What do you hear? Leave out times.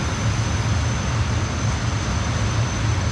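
Freight train of loaded tank wagons rolling past at steady speed: a loud, even rumble of wheels on rail.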